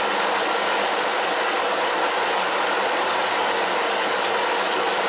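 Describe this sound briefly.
1K62 screw-cutting lathe running steadily with a whirring gear whine while a drill in the tailstock chuck bores into the spinning hexagon bar stock.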